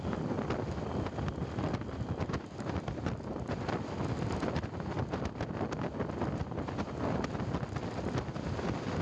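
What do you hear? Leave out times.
Wind rushing and buffeting over the microphone of a moving motorcycle, mixed with road and traffic noise.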